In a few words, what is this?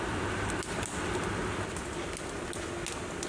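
cooking pot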